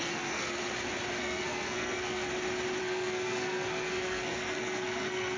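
Steam-exhaust fan of a CMA Model 180 ventless high-temperature dishmachine running: a steady whir with a steady hum that strengthens over the first couple of seconds. It is drawing the remaining steam out of the wash cavity at the end of the cycle, before the door unlocks.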